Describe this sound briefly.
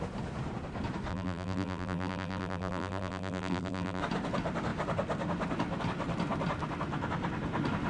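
Bulleid Battle of Britain class steam locomotive 34059 working hard as it passes, its three-cylinder exhaust beating rapidly.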